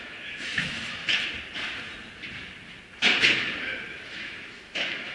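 Padel rally: a string of sharp pops of rackets striking the ball and of the ball bouncing, a second or two apart, each ringing on in a large echoing hall. The loudest pair of hits comes about midway.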